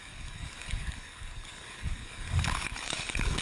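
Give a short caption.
Water rushing and gurgling past a body-worn action camera as a rider slides down a plastic water slide, with sharp knocks from the body and camera bumping the slide walls.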